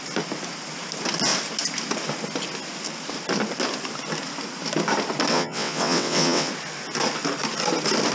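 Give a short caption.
Metal pliers clicking and knocking against a computer motherboard and its metal case as heat sinks are worked off the board. Scattered separate clicks and knocks.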